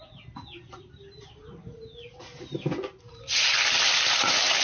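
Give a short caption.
Hot oil sizzling in a metal wok as fried fish pieces are stirred and lifted out with a metal ladle. The sizzle dies away to a quiet stretch with faint chicken calls.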